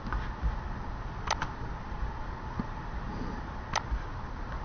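Computer mouse clicks over faint room hiss: a quick pair about one and a half seconds in and a single click near four seconds.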